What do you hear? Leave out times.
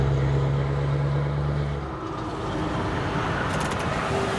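Scania 164L 580's V8 diesel with open exhaust pipes pulling on the road, heard from the cab.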